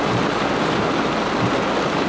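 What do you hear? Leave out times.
Heavy rain pouring down, a steady dense hiss.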